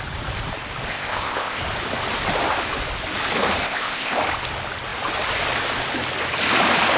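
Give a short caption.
Small waves washing on a driftwood-strewn shore, mixed with wind, rising and falling in gentle swells.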